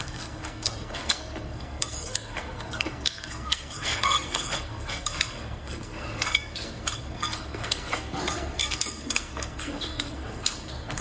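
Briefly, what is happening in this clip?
Chopsticks clicking and scraping against a ceramic bowl as fried rice is scooped up, many small irregular taps, with close-up chewing.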